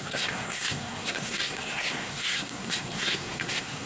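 Mother cat licking and grooming her nursing kittens: a run of short, soft, irregular rasps close to the microphone, with one or two faint thin cries in the background.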